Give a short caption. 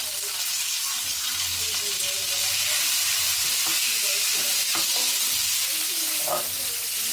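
Pieces of meat sizzling in a frying pan on a gas hob, stirred with a wooden spoon.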